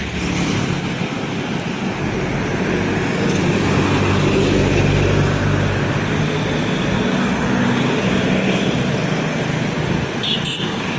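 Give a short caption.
Road traffic passing close by.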